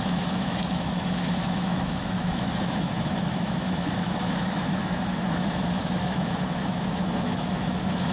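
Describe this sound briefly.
John Deere T670i tracked combine harvester running while threshing grain corn.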